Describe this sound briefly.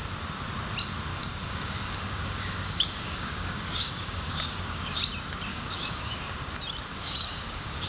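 Wind rumbling on the microphone with scattered short bird chirps over it.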